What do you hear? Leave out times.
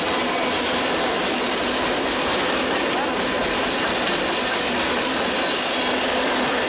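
CSX freight train passing.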